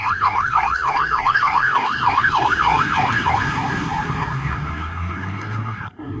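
Fire engine siren on the fast yelp setting, sweeping up and down about four times a second over the low rumble of the truck's diesel engine. The siren is loudest as the truck passes, then weakens and drops slightly in pitch as it drives away, while the engine rumble grows, and the sound stops abruptly near the end.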